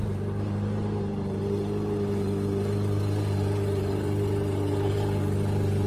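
Walk-behind gasoline lawn mower engine running at a steady speed while mowing.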